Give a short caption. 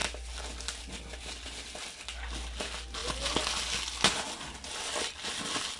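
White plastic shipping pouch crinkling and rustling as it is handled and cut open with scissors, with scattered sharp snips and clicks.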